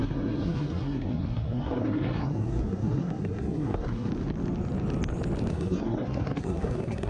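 Sea-Doo jet ski running at speed over choppy water, with wind buffeting the microphone and water spray, the hiss growing fuller from about two and a half seconds in.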